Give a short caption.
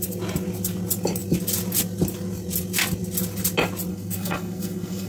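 Rolling pin working dough thin on a rolling board, with scattered knocks and taps as the pin meets the board.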